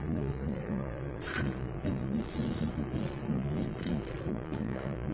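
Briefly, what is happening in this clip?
Handling noise as the recording phone is moved about: a few light, scattered clicks and knocks over a low steady hum.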